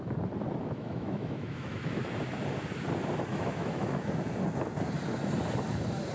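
Surf breaking and washing over the rocks of a stone breakwater, with wind noise on the microphone.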